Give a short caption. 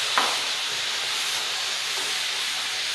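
Rice, peas and diced carrot sizzling in a hot non-stick frying pan as a wooden spatula stirs and breaks up the rice.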